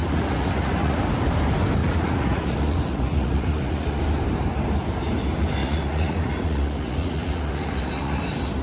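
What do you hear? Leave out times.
Freight train of autorack cars rolling past, a steady rumble of steel wheels on the rails.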